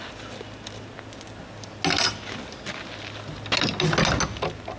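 Hinged wooden coop doors being swung shut: a sharp knock of the door closing against its pine frame about two seconds in, then a longer run of clicks and rattles from the door's metal latch hardware being worked just before four seconds.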